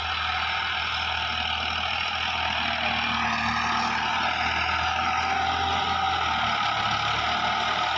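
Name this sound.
tractor engine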